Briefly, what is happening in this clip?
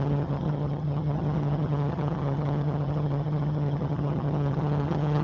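Four Multistar 2212 920kv brushless motors of a 450 quadcopter spinning 10x4.5 props in hover, heard very close from a camera mounted on the frame. It is a loud, steady drone whose upper tones waver slightly up and down as the throttle is adjusted.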